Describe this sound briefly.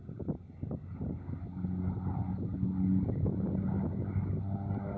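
Thrush agricultural crop-spraying aircraft flying low past.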